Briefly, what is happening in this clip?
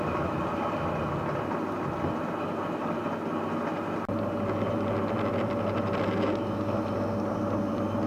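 Metal lathe running while a reamer in a floating holder cuts a bore in a metal part.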